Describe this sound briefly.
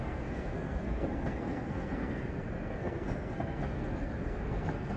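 Freight train's grain hopper and tank cars rolling past close by: steel wheels running on the rails, a steady loud rumble.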